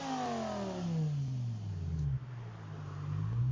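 BMW E60 M5's V10 engine through a custom exhaust, revved sharply once at a standstill: the revs shoot up, then fall back to idle over about two and a half seconds, and start climbing again near the end.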